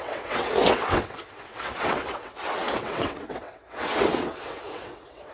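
Irregular rustling and scuffing in about four separate bursts, with a brief faint high tone about halfway through.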